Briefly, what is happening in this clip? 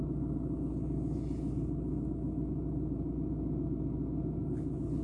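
Steady low hum of an idling car engine heard from inside the car. A few faint sharp ticks and brief faint swishes come over it.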